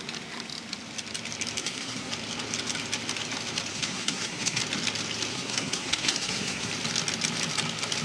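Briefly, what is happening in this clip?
Diesel locomotive engine sound running steadily, with dense rapid clicking over a low drone.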